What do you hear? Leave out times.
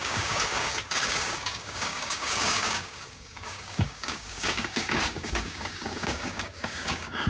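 Cardboard box and packaging being handled: scattered taps, scrapes and rustles of irregular timing.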